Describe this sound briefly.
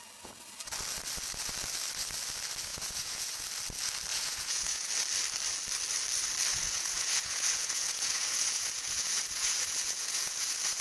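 Stick-electrode arc welding.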